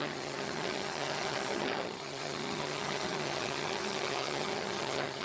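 Numatic Henry Wash vacuum running steadily: a motor hum with a rush of air, broken by a few knocks, the sharpest near the end.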